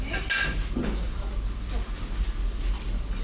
refrath, lustheide, billigmarkt, verkaufsraum
noch nicht auf der aktuellen google map- aber inzwischen errichtet - gebäude einer billigmarktkette - hier eine aufnahme aus dem verkaufsraum
soundmap nrw - social ambiences - sound in public spaces - in & outdoor nearfield recordings